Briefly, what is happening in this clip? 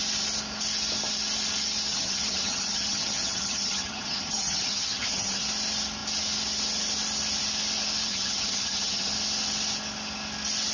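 Gravity-feed air spray gun hissing steadily as it sprays clear coat, cutting out briefly several times as the trigger is let off. A steady low hum runs underneath.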